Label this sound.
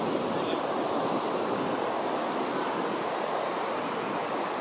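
ocean waves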